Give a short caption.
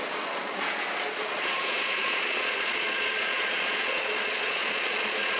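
Sawmill headrig and log carriage machinery running steadily, heard from inside the sawyer's booth.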